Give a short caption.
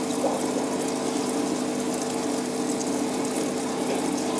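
Aquarium pump humming steadily while water bubbles and trickles in the tank, with a few faint ticks.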